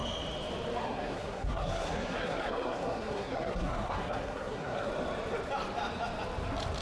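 Four dull, deep thuds a couple of seconds apart, like dumbbells being set down on a gym floor, under background chatter of voices in a large room.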